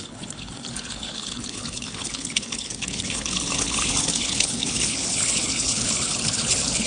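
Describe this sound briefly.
Water trickling from the small pipe spout of a stone garden fountain into its basin.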